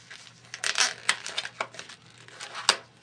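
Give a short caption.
Gloved hands rubbing and stretching a small black latex twisting balloon while tying off a cut piece.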